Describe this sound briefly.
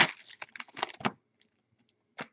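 Foil trading-card pack wrappers being torn open and crinkled, one pack after another.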